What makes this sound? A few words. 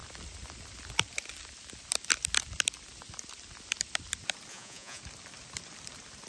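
sleet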